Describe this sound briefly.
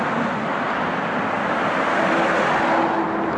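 Street traffic noise fading in.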